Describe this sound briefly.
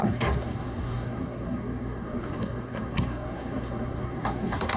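Scattered light clicks and taps of small parts being handled and fitted into a Raspberry Pi 5 case frame.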